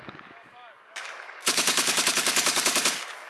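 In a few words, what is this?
machine gun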